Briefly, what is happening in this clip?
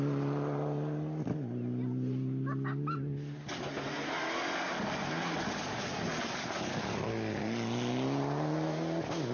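Mitsubishi Lancer Evolution rally car's turbocharged four-cylinder engine at full throttle. The pitch climbs through each gear and drops back at the shifts, over several passes.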